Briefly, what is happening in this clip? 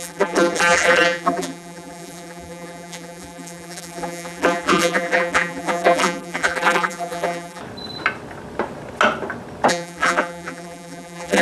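Hand tools clinking and knocking against metal in a car's engine bay.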